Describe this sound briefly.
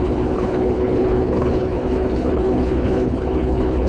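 Kuala Lumpur Monorail train running along its elevated guideway, heard from inside the front cab.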